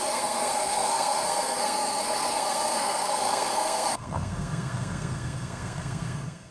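A kettle on a gas burner hissing as it heats. About three and a half seconds in this cuts to a lower rushing sound of hot water being poured from the kettle into a mug, which fades away.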